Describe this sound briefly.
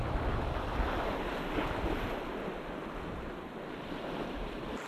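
Small waves washing against a rocky shoreline.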